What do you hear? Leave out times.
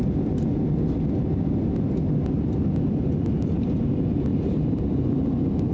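Airbus A319 cabin noise in descent: a low, steady rumble of engines and airflow heard from a window seat over the wing, with faint scattered ticks.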